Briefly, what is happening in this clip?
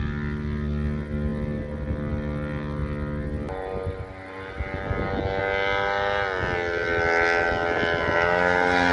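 Light single-engine propeller plane flying low passes.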